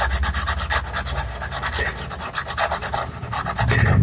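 A pastel pencil scratching across textured pastel paper in rapid, short, even back-and-forth strokes as grey is shaded on.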